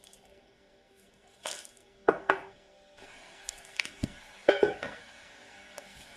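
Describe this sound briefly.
Clinks and knocks of tea-making: a metal tea tin, its lid, a mug and a metal strainer being handled and set down, several sharp strikes spread out, over a faint steady hiss.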